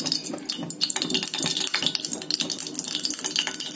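Sesame oil heating in an aluminium pot on a gas burner, crackling with many small rapid pops over a steady low hum.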